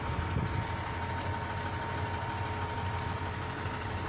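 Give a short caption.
Truck engine idling steadily under a constant high whine.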